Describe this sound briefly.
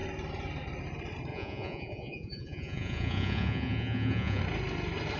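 Mahindra 275 tractor's diesel engine running, its note swelling and easing off several times.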